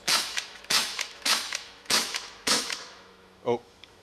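Shots from a rifle built from two CO2-powered BB pistols mounted side by side: five sharp pops, about one every half second, stopping after nearly three seconds as the gun runs empty.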